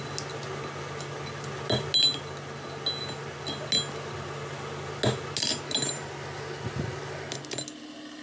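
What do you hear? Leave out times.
Ball-peen hammer tapping a punch through the holes of a steel toggle-clamp stop to mark hole positions on the shim beneath: about seven sharp metallic taps at uneven intervals, two of them in quick pairs.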